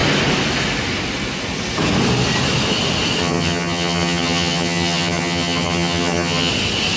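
Steady machinery din of a steel-fabrication workshop: a broad rumble with a thin, steady high whine over it, growing louder about one and a half seconds in and again briefly near the end.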